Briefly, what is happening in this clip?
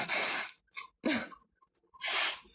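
A woman laughing hard into a tissue held over her nose and mouth.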